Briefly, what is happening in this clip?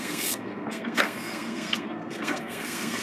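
Paintbrush strokes rubbing paint onto paper, a soft scratchy brushing with a few brief, sharper swipes.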